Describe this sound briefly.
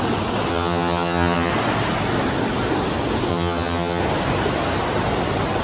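Creek rapids: whitewater rushing steadily over and between large boulders.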